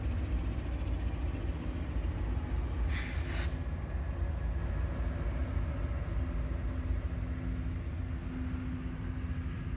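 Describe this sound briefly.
A Norfolk Southern diesel locomotive passes close by.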